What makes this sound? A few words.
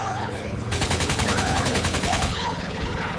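gunfire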